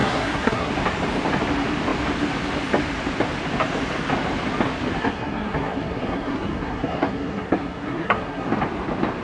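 Vintage railway passenger carriages rolling past, their wheels clicking over the rail joints in an uneven clickety-clack over a steady rolling rumble, growing a little quieter after about five seconds in as the last carriage goes by.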